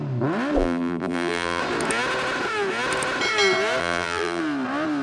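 Sport motorcycle engine revved in a series of quick throttle blips, its pitch rising and falling again and again.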